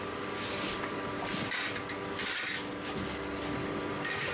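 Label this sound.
steel cable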